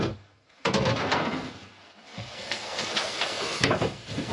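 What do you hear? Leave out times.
Folded fabric cover and poles rubbing and scraping as they are pushed into an underfloor storage locker of a fibreglass boat.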